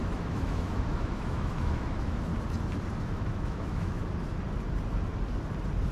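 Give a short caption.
Steady low rumble of city street ambience, with a few faint ticks.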